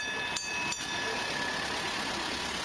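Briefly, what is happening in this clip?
Red 1932 Côtes-du-Nord railcar approaching along the track and passing close by: its running and wheel noise grows steadily louder.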